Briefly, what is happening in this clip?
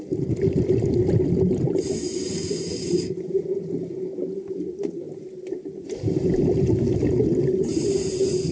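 Scuba diver breathing underwater through a regulator.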